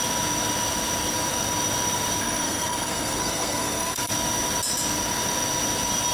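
Steady mechanical hum with a faint high whine. About three and a half seconds in come two sharp metal clicks, and half a second later another clack with a short ring, as a metal clamp is worked onto a 2-inch pipe weld.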